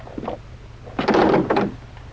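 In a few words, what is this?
door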